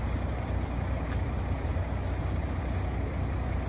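Bucket truck's engine running steadily at a constant speed, with a low, even hum.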